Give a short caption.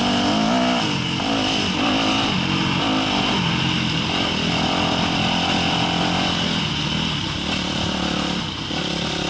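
Yamaha YZ250F dirt bike's single-cylinder four-stroke engine running under load on a rough trail, its pitch rising and falling as the throttle is worked over the bumps.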